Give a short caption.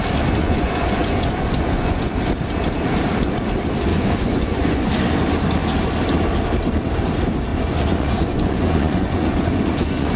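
Electro-Motive demonstrator diesel locomotives running steadily as they pull a train past, with the wheels clacking on the rails.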